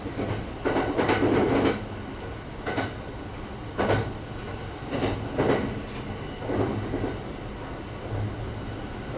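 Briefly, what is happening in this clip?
Rapid Marine Liner electric train (JR Shikoku 5000 series coupled with a JR West 223 series 5000 set) running at speed, heard from inside the leading car.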